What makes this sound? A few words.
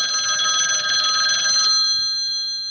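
bell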